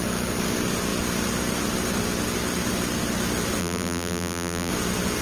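Steady background hum and hiss, unchanging throughout, with no distinct events.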